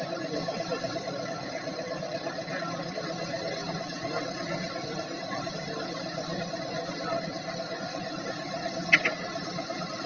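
A steady engine hum, with one short, sharp clink about nine seconds in.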